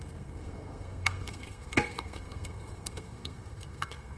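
A few light metallic clicks and taps as the scooter engine's stator and its wires are handled against the engine case, the sharpest about one and a half seconds in, over a low steady hum.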